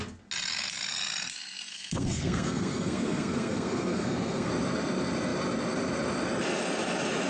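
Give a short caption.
Sheet metal of a homemade smoker box and foil being handled, a string of clicks and knocks.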